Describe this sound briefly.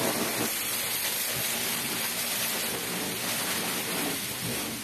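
Pressure washer running and spraying water.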